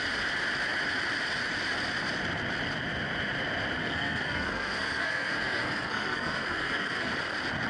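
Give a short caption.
Loud, steady rush of freefall wind buffeting a skydiver's camera microphone.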